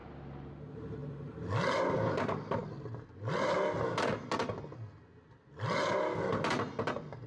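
Pagani Huayra's 6.0-litre twin-turbo M158 V12 revved three times from idle while the car stands still; each rev rises sharply and falls away, with a few sharp cracks as it drops.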